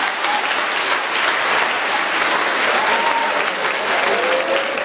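Theatre audience applauding: steady, dense clapping.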